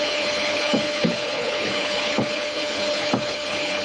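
Wet-and-dry shop vacuum running steadily with a constant whine, sucking dirt off the floor; a few short knocks as debris is drawn up the hose.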